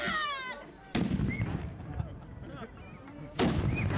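Two shots from historical black-powder guns touched off with a hand-held match, about two and a half seconds apart.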